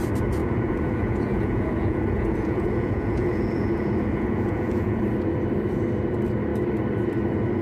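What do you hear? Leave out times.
Inside the cabin of a SpiceJet Boeing 737 taxiing on a wet taxiway, the jet engines run low and steady, a deep rumble with a steady whine on top.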